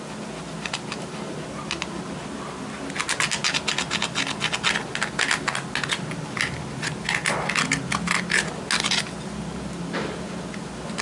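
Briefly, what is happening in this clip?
A small tool scraping and chipping pressed blush and eyeshadow out of plastic compacts: fast runs of sharp clicks and scratches.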